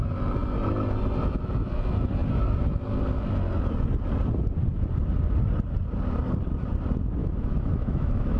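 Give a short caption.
Macbor Montana XR1's 125cc single-cylinder four-stroke engine running steadily under way off-road, with ride rumble.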